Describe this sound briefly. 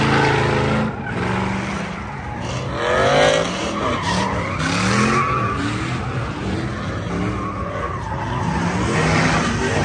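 Pickup trucks doing burnouts: engines held at high revs while the rear tyres spin and squeal on the pavement.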